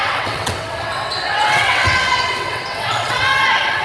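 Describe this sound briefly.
Volleyball rally in a gymnasium: sharp thuds of the ball being hit and landing, with girls' voices calling and shouting across the echoing hall.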